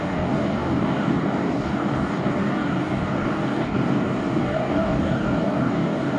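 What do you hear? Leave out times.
Harbour tug's diesel engines running with a steady drone.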